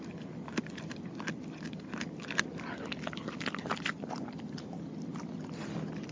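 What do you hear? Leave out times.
A dog chewing and crunching raw food close to the microphone.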